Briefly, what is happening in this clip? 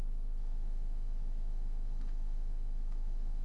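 Steady low electrical hum and rumble, the background noise of the recording microphone.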